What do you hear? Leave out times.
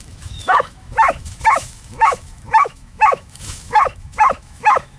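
A Keeshond barking at a feather on the ground.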